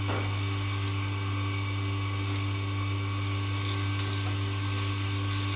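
A steady low hum, with a few faint soft strokes of a knife slicing through a zander (pikeperch) fillet.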